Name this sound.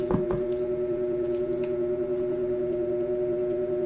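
spoon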